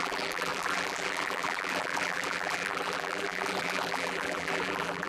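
Audience applauding, a dense patter of many hands clapping that thins out a little toward the end.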